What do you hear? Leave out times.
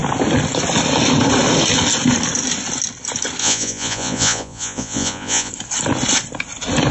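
Bath salts and rice crunching and crackling as they are crushed underfoot on carpet, in dense irregular clicks that come in heavier stretches.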